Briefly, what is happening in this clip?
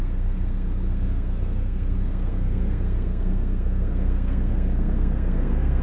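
City street ambience: a steady low hum of vehicle engines and traffic, with a faint background hubbub.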